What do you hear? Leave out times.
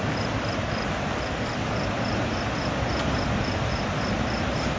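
Steady rush of water pouring through a spillway.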